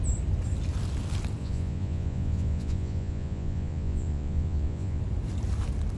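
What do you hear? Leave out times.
A few footsteps and rustles through dry fallen leaves and undergrowth, sparse, over a steady low rumble.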